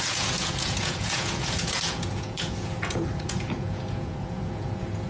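Light clicks and rustles of handling and movement close to the microphone, dense for about two seconds, then only a few scattered ticks over a faint steady hum.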